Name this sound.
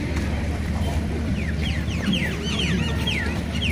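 birds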